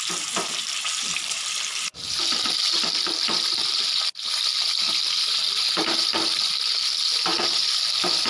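Chicken pieces deep-frying in hot coconut oil in a wok: a steady sizzling hiss with faint light taps. It cuts out briefly twice and is louder after the first break.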